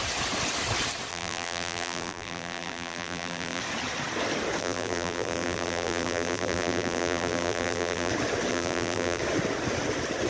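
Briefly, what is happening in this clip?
Heavy tropical downpour.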